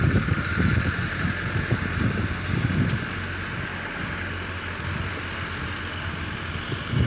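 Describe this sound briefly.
Massey Ferguson 385 tractor's diesel engine working steadily while pulling a disc harrow through the soil, under irregular low rumbling gusts of wind buffeting the microphone.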